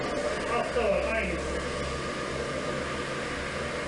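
A voice speaking briefly and indistinctly about a second in, over a steady low hum and hiss of workshop background noise.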